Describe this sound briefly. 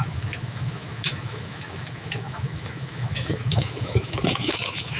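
Wood fire crackling in a wood stove's firebox: scattered, irregular pops and snaps over a faint low rumble.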